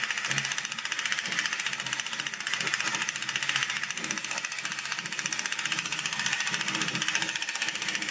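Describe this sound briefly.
Battery-powered Botoy ForceBot toy robots running, their motor-driven plastic gearboxes making a steady mechanical gear chatter.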